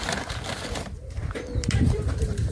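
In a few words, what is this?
plastic bag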